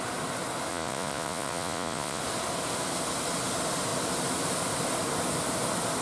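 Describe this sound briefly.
Steady roar of rough surf, with the drone of the outrigger fishing boats' engines running beneath it. No single event stands out.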